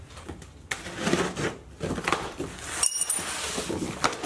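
Cardboard shipping box being torn open: scraping and tearing of the cardboard with scattered clicks. About three seconds in there is a brief metallic clink.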